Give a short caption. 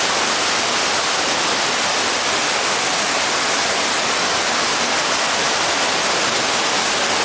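Tiffany Falls pouring into its plunge pool from close by: a steady, even rush of falling water, mostly hiss with little low rumble.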